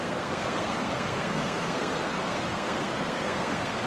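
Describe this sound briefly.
Mountain stream rushing over rocks and through small rapids: a steady, even rush of water.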